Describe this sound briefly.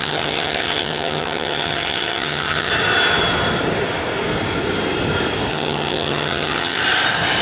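Learjet 45XR's twin Honeywell TFE731 turbofans whining steadily at taxi power, over a constant rushing noise.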